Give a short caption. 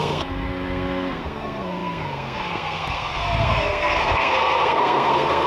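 Yamaha Ténéré 700's parallel-twin engine revving hard and changing gear as the bike is ridden past several times.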